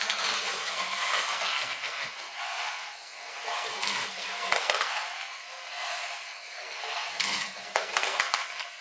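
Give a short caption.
LEGO GBC screw lift built from STUNTZ helix parts, turned by a small electric motor, with small plastic balls clattering and rattling against the plastic as they are scooped, carried and dropped into a plastic bin.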